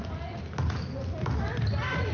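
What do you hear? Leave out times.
Basketball game play in a large gym.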